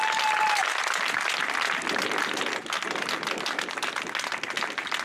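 Applause from a crowd clapping, dense at first and thinning to scattered claps toward the end.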